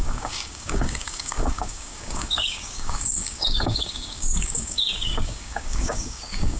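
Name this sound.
footsteps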